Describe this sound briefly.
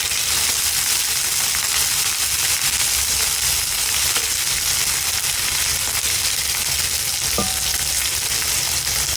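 Sliced pork belly and garlic cloves frying in oil in a nonstick pan: a steady sizzle with a few sharp pops of spitting fat.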